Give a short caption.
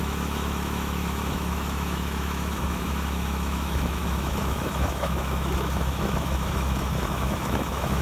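Motorcycle engine running at a steady, even speed while riding along a road.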